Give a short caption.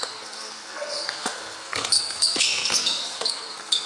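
Basketball bouncing on an indoor court in irregular thuds.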